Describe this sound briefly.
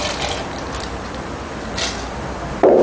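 Cherry brandy liqueur poured from a bottle into a metal jigger and tipped into a steel cocktail shaker: a soft trickle of liquid.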